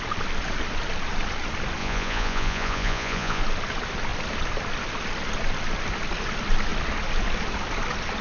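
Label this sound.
ambience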